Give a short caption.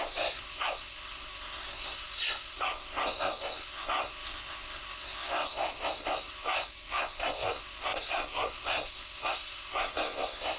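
A dog barking over and over in quick runs of short barks, over a steady background hiss.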